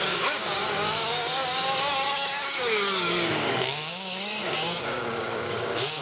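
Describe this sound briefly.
Small two-stroke engines of RC off-road buggies revving up and down as they race, the pitch rising and falling with each straight and corner.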